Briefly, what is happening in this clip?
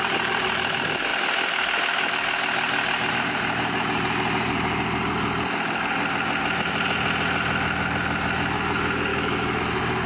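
Pickup truck engine idling steadily with a loaded utility trailer hitched behind.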